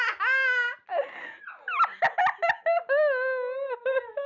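A boy laughing hard in long, high, wavering squeals, with a short break about a second in.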